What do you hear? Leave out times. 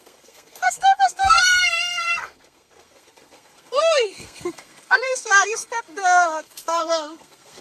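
A toddler's high-pitched, wavering squeals and cries in about five short bursts with pauses between them; the last one slides downward in pitch.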